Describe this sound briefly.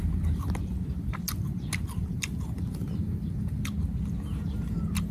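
A person biting and chewing crisp raw fruit slices close to the microphone: many short wet crunches and clicks over a steady low rumble.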